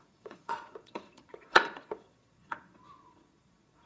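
Light metallic clicks and knocks from a spin-on engine oil filter being turned by hand off its mount, with one sharper knock just under two seconds in.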